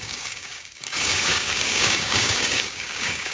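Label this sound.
plastic wrap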